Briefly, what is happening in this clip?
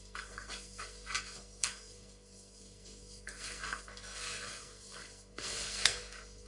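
Gloved hands mixing potting soil and sand in a plastic basin.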